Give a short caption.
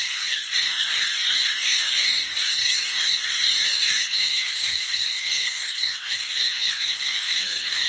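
A large flock of sun and jenday conures chattering and squawking together in a dense, high-pitched din.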